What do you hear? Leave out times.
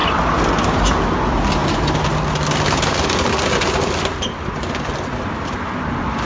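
Caged budgerigars chirping a few times, short high calls over a steady outdoor hiss.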